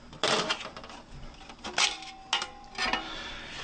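Sheet-metal power supply casing clinking and clanking as it is pried and handled, with three sharp metallic strikes about half a second, two seconds and two and a half seconds in; the later two leave a brief ringing tone.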